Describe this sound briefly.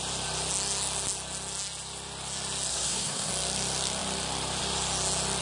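A few faint knocks.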